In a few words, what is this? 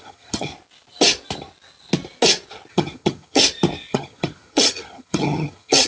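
dog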